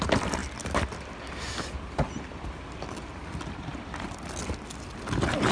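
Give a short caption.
Scattered knocks and clatters of loose rock being shifted by hand and underfoot on rockslide debris.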